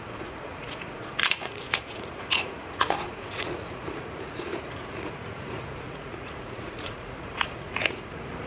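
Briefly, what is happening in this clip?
Close-up eating sounds: a metal spoon and fork clinking and scraping against a plate in sharp, irregular clicks, between bouts of chewing fried rice.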